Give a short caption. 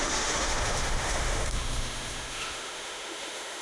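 River water running steadily over a shallow riffle.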